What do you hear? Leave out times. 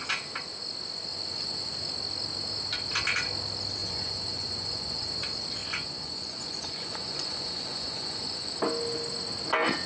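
Steel frame rails and carriage bolts clanking as a cultipacker frame is fitted together by hand.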